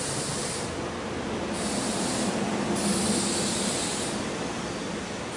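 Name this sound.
train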